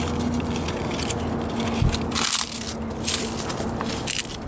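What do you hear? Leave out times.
Dry leaves and fig-tree branches rustling and crackling as ripe figs are picked by hand.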